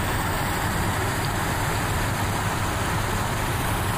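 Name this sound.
flowing water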